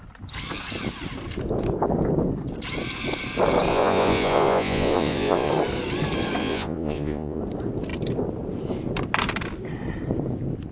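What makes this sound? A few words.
drill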